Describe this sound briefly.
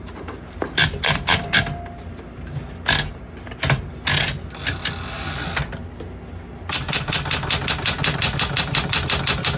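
1968 Smith-Corona Super Sterling manual portable typewriter: a few scattered mechanical clicks.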